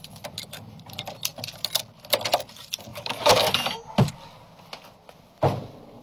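Iron barrel bolt on an old wooden gate rattling and clicking under a hand, a scraping slide about three seconds in, then heavy clunks as the bolt hits home and the gate swings open.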